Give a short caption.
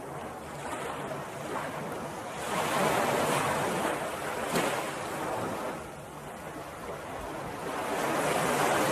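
Ocean surf breaking and washing up a beach.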